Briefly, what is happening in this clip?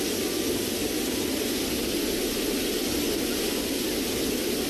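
Steady roar of white water rushing over boulders in river rapids, an unbroken rushing noise.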